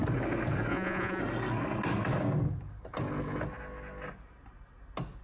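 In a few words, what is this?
espresso machine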